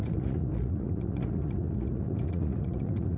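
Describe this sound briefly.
Steady low rumble of a car's engine and tyres while driving along a paved road.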